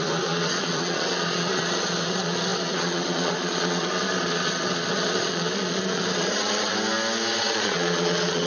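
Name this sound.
motorcycle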